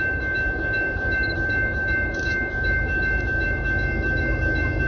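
CSX freight train approaching slowly in the distance: a steady low rumble with several steady high ringing tones above it.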